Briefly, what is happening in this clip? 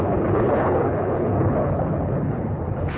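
Jet engine noise of English Electric Lightning fighters flying in formation, a steady rushing sound.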